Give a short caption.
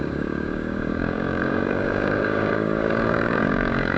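125 cc pitbike engine running under way off-road.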